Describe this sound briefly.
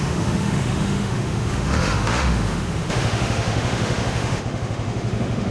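A motor vehicle's engine running with a rapid, even low throb, loud and close.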